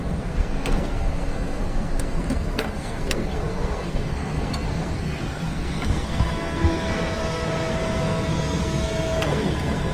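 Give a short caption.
Cirrus cockpit with its electrical and avionics systems just switched on.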